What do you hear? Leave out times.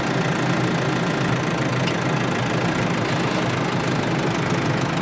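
Tractor engine running steadily as the loader tractor carries a hay bale, heard from inside the cab, with a couple of brief rattles.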